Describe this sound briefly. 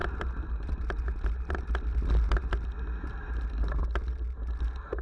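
A mountain bike descending a rough dirt and leaf-covered trail, heard close up from a camera mounted on the bike: a continuous clatter of knocks and rattles from the bike over roots and stones, tyres crunching on dirt, and heavy wind rumble on the microphone.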